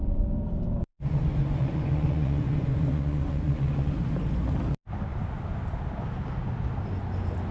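A car's engine and road noise heard from inside the moving car, a steady low drone. The sound cuts out for an instant twice.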